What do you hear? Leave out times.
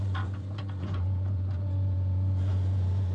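JCB JS 235 HD tracked excavator's diesel engine running steadily under load, heard from inside the cab, as the boom and bucket swing over the sand pile.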